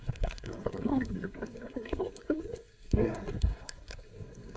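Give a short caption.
Muffled underwater sound heard through a diver's camera.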